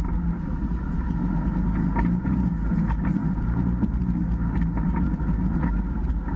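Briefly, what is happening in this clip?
Side-by-side utility vehicle's engine and drivetrain running steadily while driving a muddy, rutted trail, with a steady high whine and scattered clicks and rattles from the bumps.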